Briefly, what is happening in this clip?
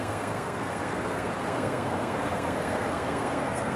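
Busy city street traffic.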